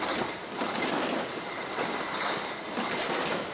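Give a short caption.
Bottling line in a bottle factory: full glass bottles clinking and clattering together without pause.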